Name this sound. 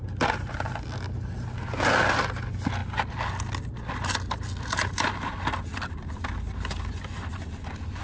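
handling noise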